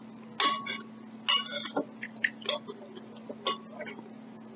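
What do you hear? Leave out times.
Metal spoon clinking against a ceramic soup bowl while stirring and scooping chicken noodle soup.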